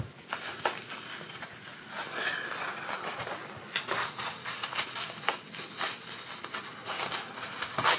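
Kitten wrestling with a small cloth beanbag on tatami: an irregular run of rustling, scuffing and small clicks from the bag, paws and claws.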